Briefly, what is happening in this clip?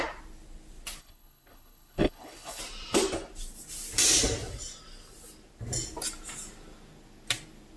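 Craft supplies being handled on a tabletop: a clear plastic cup and other small items picked up and set down, giving several separate knocks and clatters.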